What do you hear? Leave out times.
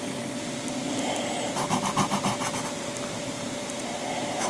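Graphite pencil shading on paper.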